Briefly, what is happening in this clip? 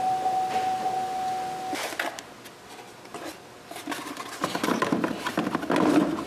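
Plastic cover of a Chevy Trailblazer's underhood fuse and relay box being handled and pressed down onto the box, ending in three or four sharp snaps as its latches click shut.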